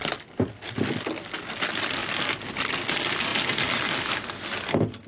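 Clear plastic packaging being torn open and handled, a continuous crinkling rustle that stops abruptly about four and a half seconds in.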